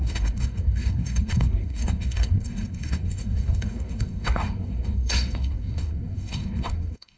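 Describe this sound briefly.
Metal fork mashing peeled bananas on a ceramic plate: quick, irregular clicks and taps of the tines against the plate.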